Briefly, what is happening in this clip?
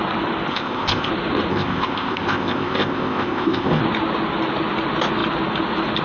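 Person eating rice by hand from a steel plate.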